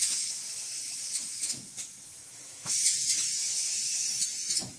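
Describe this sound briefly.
Automatic paper-tube inkjet printing machine running.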